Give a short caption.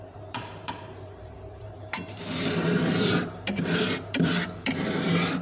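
Metal spoon scraping fresh, fluffy frost off the inside wall of a freezer compartment in short, irregular strokes with brief pauses, over a faint steady low hum.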